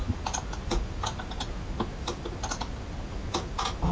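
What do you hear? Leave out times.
Irregular light metallic clicks and taps of a hand tool and parts being handled on a motorcycle's handlebar and top clamp.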